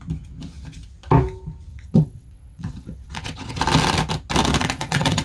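Tarot cards being riffle-shuffled: a few sharp knocks, then a fast fluttering rush of card edges flicking together for about three seconds.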